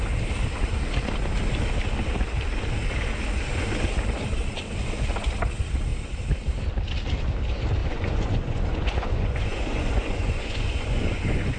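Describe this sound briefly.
Mountain bike riding fast down a dirt trail: wind buffeting the microphone over the sound of the tyres rolling on dirt and dry leaves, with the bike rattling over bumps.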